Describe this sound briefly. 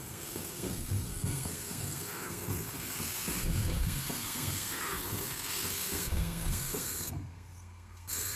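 Automatic folding mask production line running.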